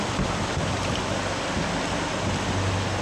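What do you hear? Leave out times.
Steady rush of shallow river water flowing over a riffle.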